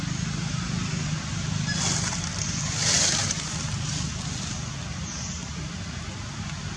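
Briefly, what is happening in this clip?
Outdoor background.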